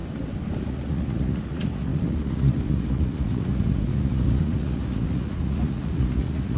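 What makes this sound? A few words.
thunderstorm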